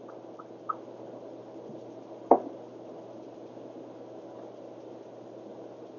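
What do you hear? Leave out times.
Small handling clicks of fly-tying work at a vise.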